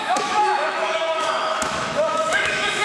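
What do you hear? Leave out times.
Basketball bouncing on a sports hall floor amid players' indistinct shouts, all echoing in the large hall.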